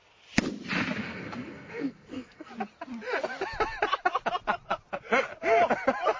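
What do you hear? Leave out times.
A faint hiss.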